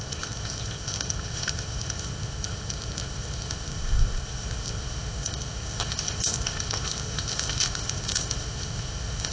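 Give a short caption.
Cardboard presentation box and its foam insert being handled.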